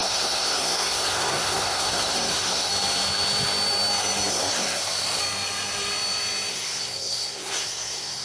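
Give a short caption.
Radio-controlled model helicopter spooling up and lifting off.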